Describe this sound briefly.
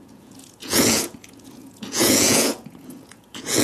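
Wooden chopsticks stirring and tossing stir-fried instant noodles in a thin Sriracha sauce in a ceramic bowl: a continuous wet, sticky squelching with small clicks of the chopsticks against the bowl.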